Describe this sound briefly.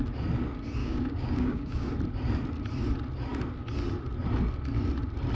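Road bike riding over rough, patched tarmac: tyre rumble and wind buffeting on a handlebar-mounted camera, with frequent small knocks and rattles from bumps in the surface.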